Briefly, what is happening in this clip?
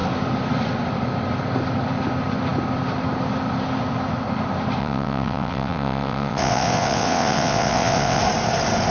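John Deere 9570 STS combine running steadily while harvesting corn, heard from across the field, with a steady engine and machine hum.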